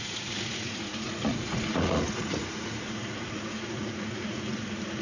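Tomatoes, carrots and beef sizzling steadily in a frying pan. There are a few short knocks, the loudest about two seconds in, as the spatula works and a glass lid is set on the pan.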